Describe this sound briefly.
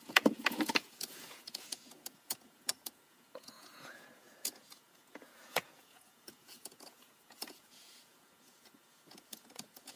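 Scattered small clicks, clinks and rustles from hands working a battery-charger pigtail's wires and metal ring terminals onto a car battery terminal.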